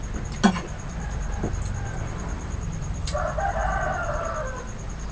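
A rooster crowing once: a single call of about a second and a half, starting about three seconds in. A couple of sharp clicks come near the start.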